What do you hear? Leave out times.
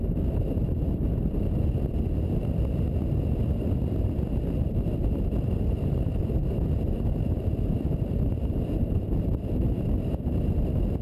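Acura TL Type-S's V6 accelerating hard out of a corner.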